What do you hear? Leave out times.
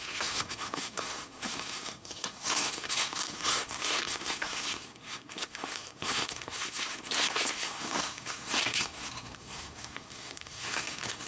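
Old paper banknotes handled by hand: irregular bursts of rustling and crinkling as bundles are riffled and fanned, with a paper wrapping band torn off a bundle.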